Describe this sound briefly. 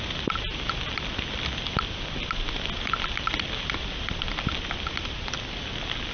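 Steady rain with many scattered, sharp raindrop ticks.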